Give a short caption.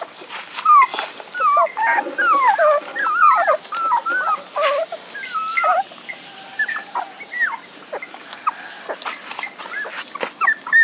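Young puppies whimpering and squealing in strings of short, high cries. The cries come in three spells with brief lulls between them.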